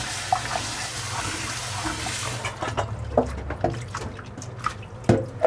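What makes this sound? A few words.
water tap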